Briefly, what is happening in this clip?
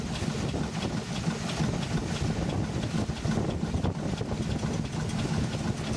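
Steady low wind rumble on the microphone, over the running noise of a steam launch under way on open water.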